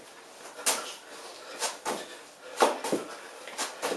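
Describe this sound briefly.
Feet in trainers landing on a foam exercise mat during jumping split lunges.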